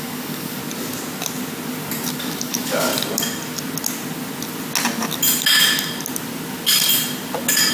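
Plastic Lego pieces clicking and clattering as they are handled and fitted together: a handful of short, sharp clicks, the loudest about five and a half seconds in, over a low steady hum.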